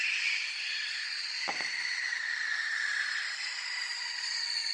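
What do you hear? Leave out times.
Whistling fireworks rising together.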